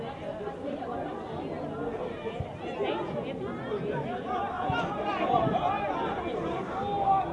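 Several voices calling out and chattering over one another, with no single clear speaker, as players and spectators shout during open play in rugby league. A few short knocks sound under the voices.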